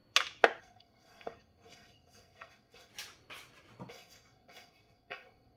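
Metal spoon scraping and tapping in a paper bento box of rice: two sharp clicks near the start, then a run of softer scrapes and taps that stop about five seconds in.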